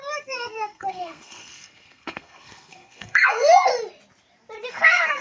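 Goat kids bleating: several high, quavering calls, the loudest about three seconds in and again near the end, with a few faint knocks between them.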